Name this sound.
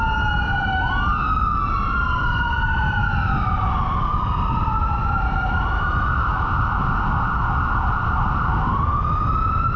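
siren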